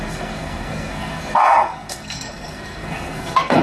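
A single short, loud bark-like sound about one and a half seconds in, then two sharp clinks near the end as drinking glasses are set down on the table.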